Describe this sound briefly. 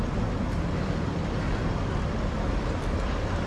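Steady city street traffic noise: a continuous low rumble of road vehicles, with voices of passers-by mixed in.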